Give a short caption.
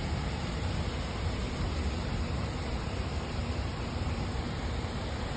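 Steady rainfall: an even, unbroken hiss with a low rumble underneath.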